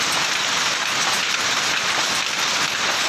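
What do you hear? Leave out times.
Power loom running and weaving, a loud, dense, steady mechanical clatter without pause.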